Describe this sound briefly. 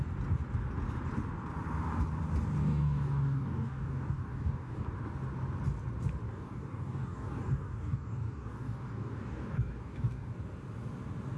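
Slow-rolling freight train of highway trailers on flatcars passing.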